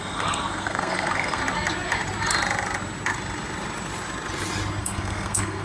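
Small CNC laser engraver at work: its stepper motors whine in short moves as the head traces the engraving, with scattered sharp clicks over a steady low hum.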